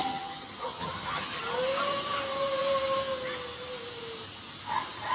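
A faint, drawn-out wailing cry: one long note that rises as it begins about two seconds in, holds, and fades out past four seconds, followed by a few short faint cries near the end. It is the sound presented as the alleged wail of La Llorona.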